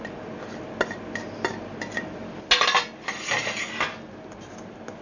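A utensil tapping and scraping against a stainless-steel mixing bowl as couscous and diced vegetables are tossed together. There are a few light clicks at first, then a louder stretch of scraping a little under three seconds in that lasts about a second and a half.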